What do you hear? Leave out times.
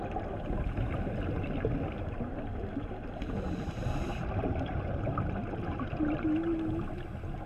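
Underwater sound heard through a dive camera's housing: a steady, muffled rush of water noise.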